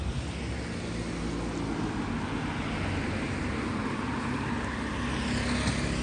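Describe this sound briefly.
Street traffic: cars and motorbikes driving past on a road, their engines running steadily.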